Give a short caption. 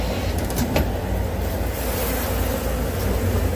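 A swarm of flies buzzing steadily.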